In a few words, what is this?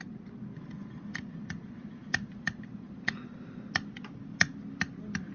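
stamping block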